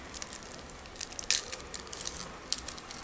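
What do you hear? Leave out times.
Foil wrapper of a trading-card pack being torn open and crinkled by hand as the cards are pulled out: irregular crackles and rustles.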